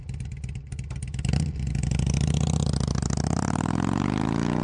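Motorcycle engine running with a rapid firing rhythm that grows louder about one and a half seconds in, then rising steadily in pitch as it revs up or accelerates.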